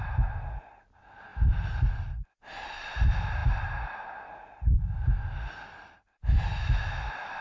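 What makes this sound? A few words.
truck engine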